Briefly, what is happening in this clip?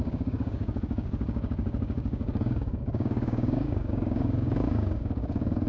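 Yamaha Raptor 700 ATV's single-cylinder four-stroke engine running steadily under way on a dirt trail, its pitch rising and falling a little with the throttle. A few knocks and clatter come from the rough ground.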